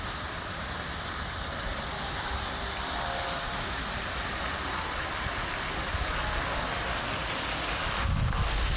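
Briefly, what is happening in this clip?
Outdoor ambience: low wind rumble on the microphone.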